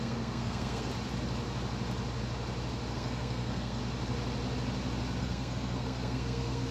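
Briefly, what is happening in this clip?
Scania OmniCity bus's diesel engine running steadily, heard from inside the passenger cabin as a constant low drone.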